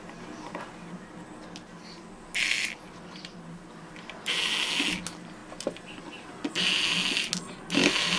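Screwdriver turning out the small screws of a mixer motor's end bracket: four short bursts of metal scraping and grinding as the screws turn, with small clicks in between.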